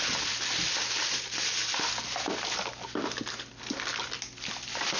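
Bubble wrap crinkling and rustling as a small lure is unwrapped by hand, with a handful of short, sharp crackles along the way.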